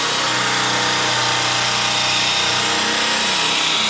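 Electric polisher buffing sanded clear coat on the cab's paint: a steady motor whine at constant speed over the hiss of the pad on the paint.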